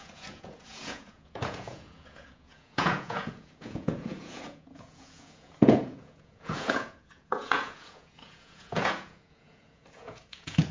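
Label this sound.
shrink wrap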